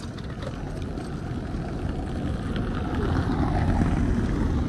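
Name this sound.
car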